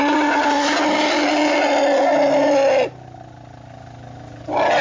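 A motor vehicle's engine running steadily at high revs, dropping sharply to much quieter about three seconds in and picking up again near the end.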